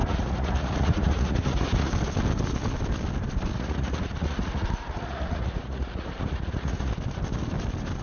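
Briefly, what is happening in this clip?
BMW F10 535i's turbocharged straight-six pulling hard through a timed autocross run, mixed with heavy wind noise on the microphone.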